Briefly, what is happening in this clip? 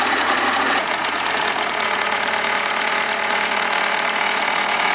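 Falk 1442/0 toy steam engine running fast under live steam, driving a Bowman toy circular saw through a string belt: a steady mechanical clatter, with the rattle of the engine's base vibrating on the table.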